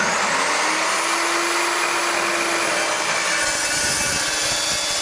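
DeWalt DW872 dry-cut metal chop saw starting with a rising whine, then running and cutting through a clamped steel strut channel with its carbide-tipped blade. The cutting noise grows fuller about three and a half seconds in.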